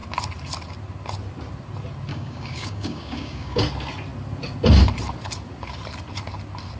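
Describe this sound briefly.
Soapy foam being stirred and squished in a clear plastic tub with a plastic spoon.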